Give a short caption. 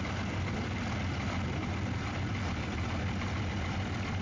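12-valve Cummins inline-six diesel with compound turbochargers idling steadily with a deep, even rumble.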